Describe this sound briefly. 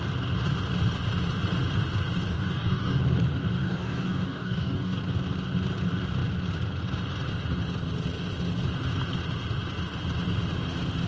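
1971 Alfa Romeo 1750 GTV's twin-cam four-cylinder engine running steadily as the car drives along at speed, mixed with tyre and wind noise at a camera mounted outside on the car's flank.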